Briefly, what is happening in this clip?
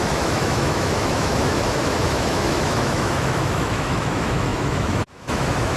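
Loud, steady rush of muddy river rapids pouring over rocks close to the microphone.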